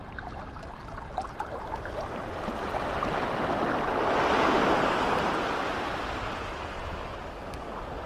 La Tranche-sur-Mer, France - The sea
Recording of the sea at La-Tranche-Sur-Mer beach, walking during 2,5 kilometers going east. As the beach is a curve, there's variation. It's low tide, the sea is very quiet. Some children are playing in the water. Also, there's very very much wind, as often at the sea. Recording is altered but I think it's important as the sea feeling is also the iodized wind.